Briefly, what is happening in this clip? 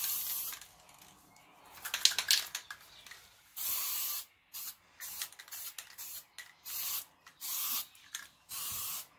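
Aerosol can of metal primer spraying in many short hissing bursts with brief gaps between them, laying down a first coat of primer.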